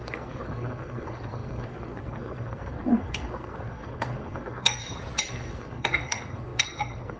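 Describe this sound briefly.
Broth simmering steadily in a stainless steel pot.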